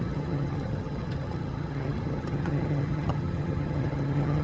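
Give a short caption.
Truck engine running, heard from inside the cab, with its low note shifting up and down as the truck slows and picks up speed again, under road noise.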